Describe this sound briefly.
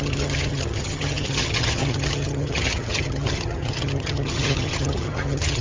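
Paper hamburger wrapper crinkling and rustling in the hands as it is peeled open, over a steady low rumble.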